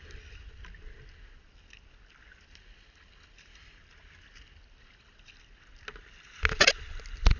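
Kayak gliding through foamy river rapids, with a soft rush of water and light paddle drips and splashes. About six and a half seconds in, a sudden loud burst of rushing water and splashes hits as the boat runs into rougher water.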